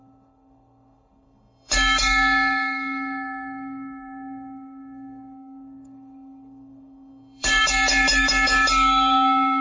Sound effects > Objects / House appliances
BELLLrg-Blue Snowball Microphone, CU Fight, Rings, Various Nicholas Judy TDC
Various fight bell rings.
fight, Blue-Snowball, ring, bell, Blue-brand